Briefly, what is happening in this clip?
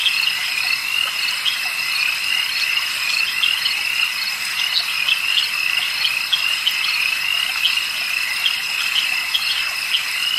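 A steady chorus of small calling animals.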